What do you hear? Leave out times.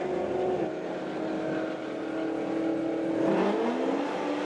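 Dodge Challenger SRT Hellcat's supercharged 6.2-litre Hemi V8 holding a steady, quieter note at the drag-strip start line.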